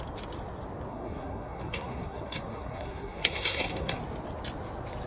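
Light metallic clicks and clinks of a nut and washers being threaded by hand onto a bolt through a metal mounting plate, several of them close together near the middle. A steady low rumble of background noise runs underneath.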